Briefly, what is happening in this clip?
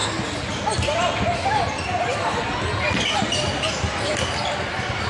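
Basketball being dribbled on a hardwood gym floor during play, amid shouting voices of players and spectators in a reverberant gym.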